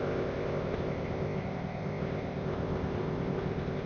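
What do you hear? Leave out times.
Stock car's V8 engine running loud at racing speed, heard from inside the car, with wind and road noise.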